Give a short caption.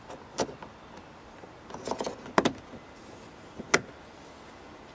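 Plastic trim covers on a 2010 Mazda3 door panel being pried and popped off.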